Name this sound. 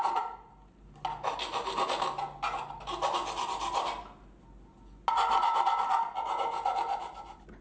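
metal file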